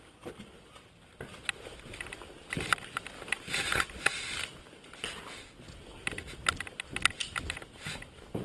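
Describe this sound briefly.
Scattered sharp clicks, knocks and rustling from an airsoft player moving in gear with a pistol over rubble.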